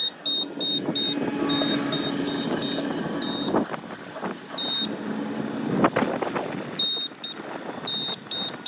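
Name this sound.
backup alarm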